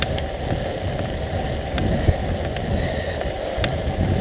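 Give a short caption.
Wind rushing over the microphone of a camera on a moving road bike.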